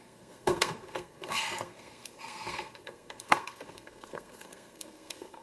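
Blender jar of graham crackers being handled and shaken, the crumbs rustling inside and the jar knocking a few times, with the sharpest knock about three and a half seconds in as the jar is set back on its base.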